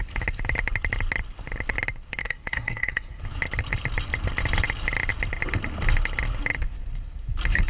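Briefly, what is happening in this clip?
GT Force X Expert full-suspension mountain bike ridden fast down a dirt and gravel trail: a steady low rumble from the tyres and the ride, with a fast clicking rattle from the bike, louder in patches.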